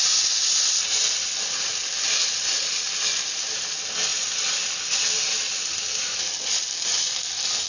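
Sabudana and grated raw potato batter sizzling in hot peanut oil in a frying pan, a steady hiss that starts suddenly, with a steel spoon scraping as the batter is spread flat.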